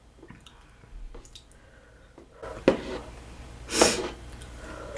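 Wooden spoon scooping saucy rice cakes from a paper cup, with faint scattered clicks and scrapes. Two short, louder breathy sounds come about three and four seconds in.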